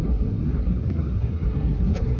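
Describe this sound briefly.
Cabin noise inside an Airbus A320 rolling on the ground after landing: a steady low rumble of the engines and the wheels, with faint passenger voices now and then.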